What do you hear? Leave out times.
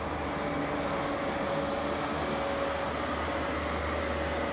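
Vax Platinum Power Max carpet washer's suction motor running steadily and noisily while cleaning carpet, with a constant whine over a rushing hiss that wavers only slightly in level.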